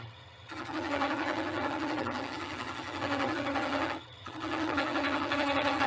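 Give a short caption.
Chisel cutting an olivewood pen blank spinning on a wood lathe.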